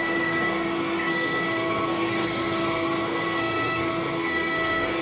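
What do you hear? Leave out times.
Steady machinery drone with several whining tones held at constant pitch, one low and one high standing out, running without a break.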